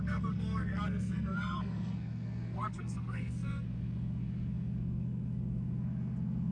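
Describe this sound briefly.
Car engine running low and steady at slow rolling speed, heard from inside the cabin.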